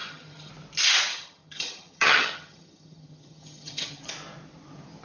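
Clear sticky tape being pulled off the roll and torn, in several short rips, the loudest about a second and about two seconds in.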